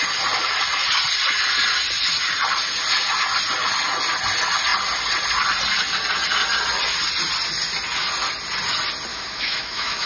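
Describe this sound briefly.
Garden hose with a spray nozzle jetting water onto the floors of a boat's bilge as it is rinsed clean: a steady spraying hiss with splashing.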